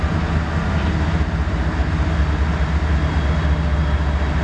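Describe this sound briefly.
Several CSX diesel-electric locomotives running light, with no cars, rolling slowly past close by: a steady low engine rumble with wheel and rail noise. Just before it.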